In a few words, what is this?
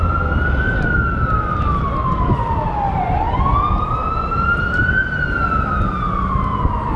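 siren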